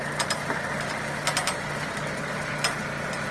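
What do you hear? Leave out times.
Kubota engine of a tracked carrier running steadily while the chain-and-slat conveyor floor of its bed is driven at its fastest speed to unload, with scattered sharp metal clicks and clanks from the moving conveyor chain.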